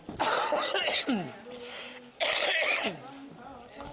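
A man coughing twice close to a handheld microphone: a rough cough about half a second in, then a louder, sharper one past the middle.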